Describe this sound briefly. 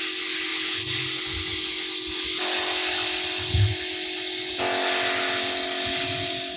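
Abrasive sanding.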